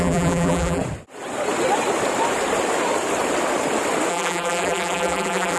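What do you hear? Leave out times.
Steady rush of thermal spring water running down a shallow travertine channel.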